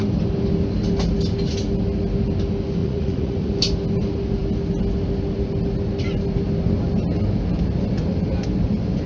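Jet airliner cabin noise: the engines run at a steady hum, heard from inside the cabin, with one sharp click about three seconds in.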